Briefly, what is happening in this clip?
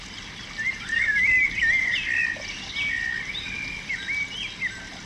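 Several birds chirping and calling in quick, short notes, often overlapping, over a steady background hiss.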